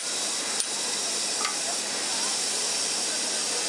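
Steady hiss of steam from a metre-gauge steam locomotive, with two sharp metal knocks at the coupling in the first second.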